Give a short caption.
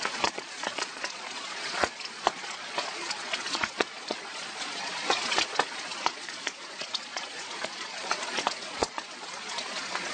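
Steady rain falling through foliage, with many sharp taps of drops landing close by.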